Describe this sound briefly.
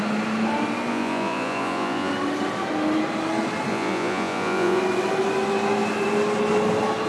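JR Kyushu 305 series electric train accelerating, heard from inside a motor car: the inverter and traction motors give a whine of several tones that climbs steadily in pitch over the rumble of the wheels on the track.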